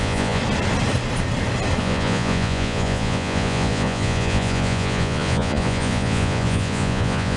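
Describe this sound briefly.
Container well cars of a CSX intermodal freight train rolling past: a steady rumble of steel wheels on the rails with occasional clicks.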